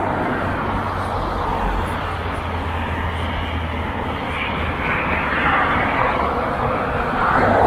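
Steady vehicle noise with a low rumble, swelling about five seconds in and again near the end.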